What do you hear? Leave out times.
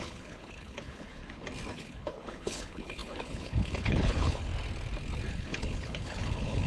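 Hardtail mountain bike ridden over a rough dirt trail: tyres rolling, with the chain and frame clattering and rattling over bumps.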